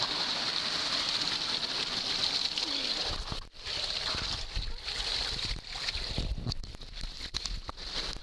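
Steady rush of water, then from about three and a half seconds in, louder rumbling, knocking and splashing as a rider slides down a waterslide.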